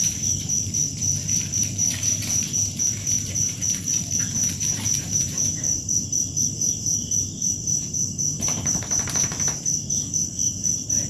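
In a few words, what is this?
cricket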